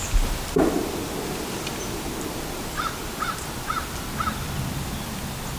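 A single sharp knock about half a second in, then a crow cawing four times, about two caws a second.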